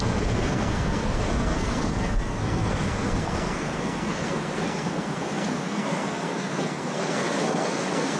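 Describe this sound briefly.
Small waves lapping and washing on a sandy shore.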